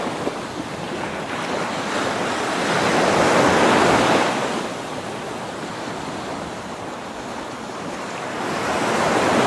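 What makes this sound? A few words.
ocean waves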